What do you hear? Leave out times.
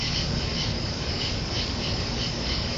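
Night insect chorus of crickets or katydids.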